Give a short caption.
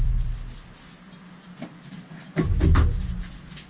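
Dull thumps of hands pressing and pounding a laminate sheet down onto a plywood cabinet bonded with contact cement.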